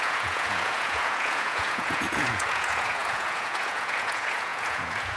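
A congregation applauding, a steady dense clapping that thins slightly near the end.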